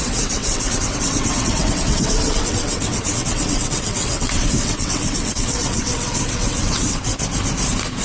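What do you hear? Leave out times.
Violet wax crayon scratching across paper laid over leaves, in many short back-and-forth strokes, as a leaf rubbing is shaded in.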